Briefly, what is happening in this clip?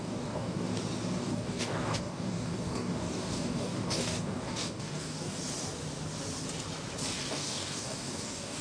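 Fire engine pump running with a steady low hum, under the hiss of a hose stream spraying onto a burning boat. A few sharp pops come through it.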